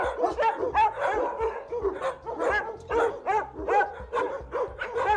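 Dogs barking in a quick string of short yaps, about four a second, beginning suddenly.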